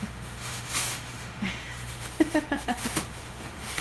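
Tissue wrapping paper rustling and tearing as a dog rips open a present with its mouth. A person's short burst of laughter comes in about two and a half seconds in.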